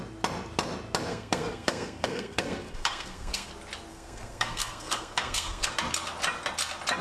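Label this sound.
mallet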